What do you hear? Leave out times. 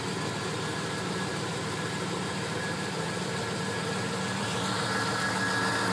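A 1967 Pontiac Parisienne's 283 cubic-inch small-block V8 with a two-barrel carburettor idling steadily.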